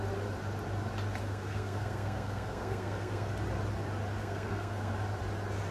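Steady low mechanical hum over a bed of general background noise, with a few faint ticks.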